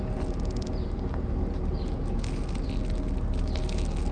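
Toasted, baked bread crust with melted cheese crackling softly as it is torn apart by hand, a scatter of small dry crackles and clicks over a low hum.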